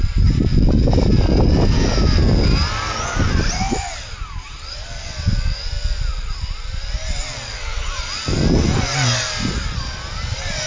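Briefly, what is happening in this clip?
Tarantula X6 quadcopter's motors and propellers whining, the pitch rising and falling as it manoeuvres and passes overhead.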